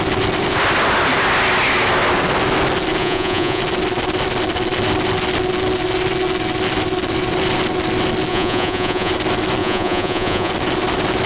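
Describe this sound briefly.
Electric motor and propeller of an FPV radio-controlled plane heard through the onboard microphone: a steady whine under loud wind rush.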